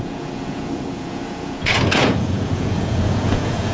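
A steady low hum, with two short, sharp knocks about two seconds in, a third of a second apart.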